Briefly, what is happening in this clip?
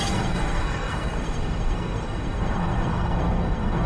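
Steady low rumble of road traffic, with a low hum that comes and goes.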